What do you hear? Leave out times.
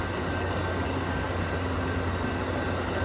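Amtrak Superliner bi-level passenger cars rolling past: a steady rumble of wheels running on rail, with a low steady hum underneath.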